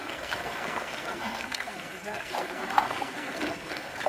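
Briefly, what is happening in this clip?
Canoe paddles dipping and splashing in lake water, with a steady watery wash and occasional sharp clicks.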